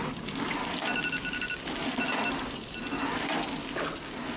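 Pizza oven drawer running on its metal ball-bearing slide rails: a rolling, rattling slide broken by a sharp knock about every second and a quarter as the drawer is worked back and forth.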